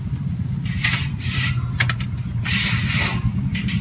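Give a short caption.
A steady low hum, with brief hissing bursts and a few sharp crackles from an open wood fire grilling rats.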